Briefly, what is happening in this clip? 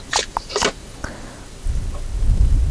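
Folded paper pages rustling and crinkling in the hands as they are sewn together with thread.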